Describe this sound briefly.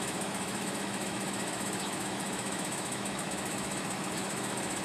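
An engine running steadily at an even speed, with a steady high-pitched hiss over it.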